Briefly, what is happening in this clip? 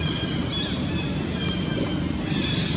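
Outdoor ambience.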